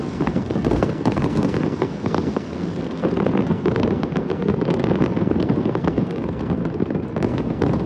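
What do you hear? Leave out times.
Aerial fireworks going off in a dense, continuous barrage of bangs and crackling.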